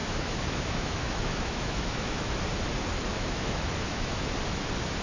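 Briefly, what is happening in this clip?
Pink noise test signal: a steady, even hiss spread across the whole audible range, unchanging throughout. It is the kind of signal used for burning in or warming up loudspeakers.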